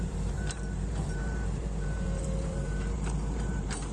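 A diesel excavator engine running steadily with its travel alarm beeping at an even pace, about three beeps every two seconds, while the machine tracks. A few short metallic clanks sound over it, twice near the start and once near the end.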